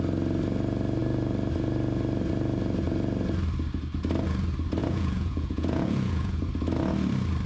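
Kawasaki KLX250's single-cylinder four-stroke engine running through a Radamel Racing aftermarket exhaust. It holds a steady idle, then from about three and a half seconds in it is blipped about five times in quick throttle revs. The sound is described as deep and thunderous.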